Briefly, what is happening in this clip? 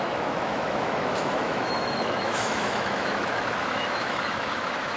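Scania V8 lorries driving past: diesel engine running under a steady wash of tyre and road noise.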